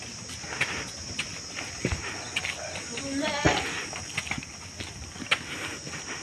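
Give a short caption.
Footsteps crunching on a gritty dirt path.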